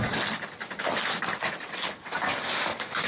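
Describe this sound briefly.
Irregular clicking and rattling of a loaded bicycle being wheeled by hand, its rear hub ticking and loose gear knocking, with footsteps.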